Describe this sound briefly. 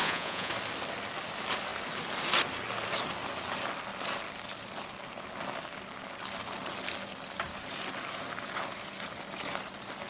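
Butter bean and cherry tomato stew simmering with a steady bubbling hiss in a stainless steel sauté pan.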